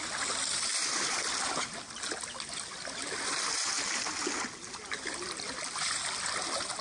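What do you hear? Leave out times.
Shallow, muddy water splashing and sloshing as a man wades along the edge and drags a fishing net through it.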